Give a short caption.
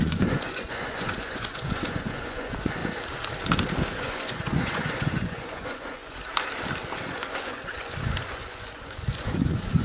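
Bicycle rolling along a smooth dirt trail: wind gusting on the microphone over the hiss of tyres on dirt, with a few light clicks from the bike.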